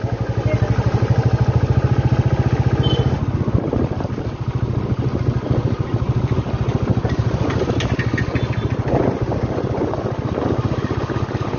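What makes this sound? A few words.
vehicle engine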